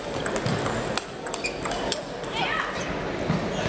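Table tennis balls clicking sharply and irregularly off bats and tables, over the steady hubbub of many voices echoing in a large sports hall.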